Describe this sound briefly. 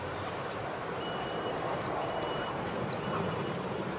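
Small birds' chip notes.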